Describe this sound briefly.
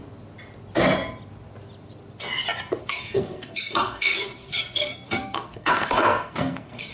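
Dishes and cutlery clinking and clattering.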